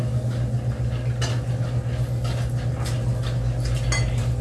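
Light clinks and taps of plates and tableware during a meal eaten by hand, a few faint clicks a second or so apart, over a steady low hum.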